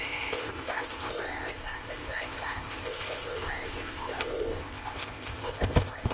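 Steady low road and engine rumble heard from inside a car's cabin, with faint, indistinct voices underneath and a single light knock near the end.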